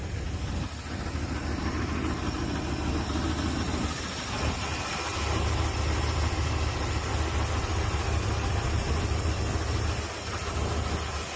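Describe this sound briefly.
Chevrolet 305 small-block V8 idling with a rattle, which the owner traces to the TH350C transmission's torque converter rather than an engine tick. The low hum swells and fades several times.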